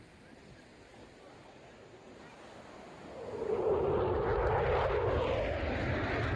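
A jet aircraft passing low overhead. Its noise comes in suddenly about three and a half seconds in and stays loud, with surf washing on the beach underneath before it arrives.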